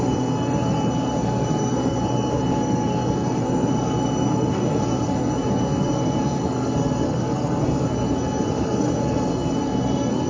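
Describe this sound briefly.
Steady engine and airflow noise in the passenger cabin of an Embraer ERJ-145 in flight, from its rear-mounted Rolls-Royce AE 3007 turbofans: an even rushing drone with a few constant whining tones over it.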